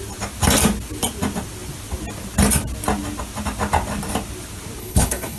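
Marker pen scratching short marks onto a metal extrusion: three brief strokes, about a second in, midway and near the end, with small ticks from handling the part between them.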